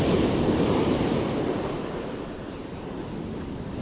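Surf breaking and washing up a sandy beach, with wind buffeting the microphone. The wash is loudest in the first second or so, then eases off.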